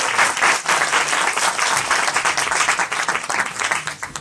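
An audience applauding: dense clapping from many hands that thins out and fades near the end.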